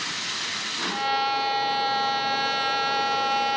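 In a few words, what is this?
train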